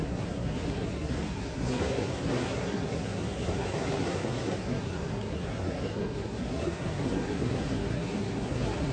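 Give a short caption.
A freight train rolling past at close range: a steady, loud rumble of steel wheels on rail, with some clickety-clack.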